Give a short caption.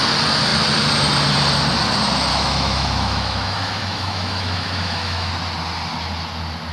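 Motor vehicle traffic passing on a road.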